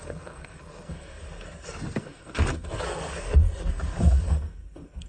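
Cardboard carton, packing paper and bubble wrap rustling and scraping as a boxed game set is pulled out by hand, with a sharper rustle about two and a half seconds in and a few dull bumps around three and a half seconds in.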